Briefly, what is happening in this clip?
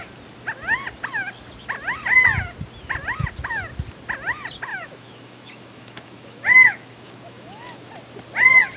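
Quail calling: short, arched, whistle-like notes repeated irregularly, sometimes in quick pairs, with faint high chirps of small birds.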